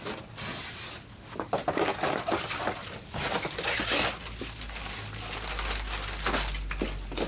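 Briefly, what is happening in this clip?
Handling noise from a large cardboard speaker box: its straps being pulled loose, cardboard rustling and scraping, and irregular knocks and scuffs.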